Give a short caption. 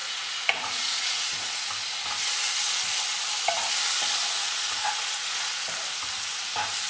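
Chopped tomatoes sizzling in hot oil in a non-stick pan.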